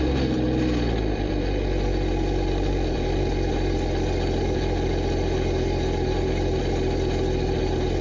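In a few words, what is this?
boat engine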